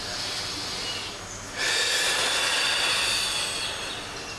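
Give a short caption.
A man's breathing during a slow Pilates roll-up on a Cadillac with a spring-loaded roll-down bar.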